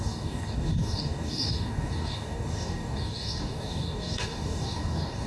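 Small birds chirping over and over, with a low background rumble. A single sharp click about four and a half seconds in.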